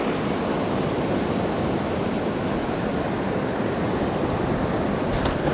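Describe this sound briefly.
Steady rush of sea surf breaking along a rocky shore, mixed with wind on the microphone.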